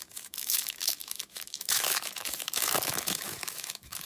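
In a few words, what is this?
card pack wrapper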